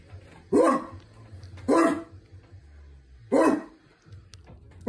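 A man imitating a dog, giving four short, sharp barks about a second and a half apart.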